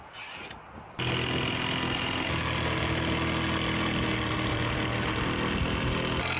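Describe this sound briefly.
Cordless Milwaukee jigsaw cutting plywood.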